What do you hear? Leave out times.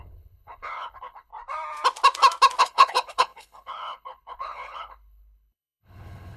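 Domestic hens clucking.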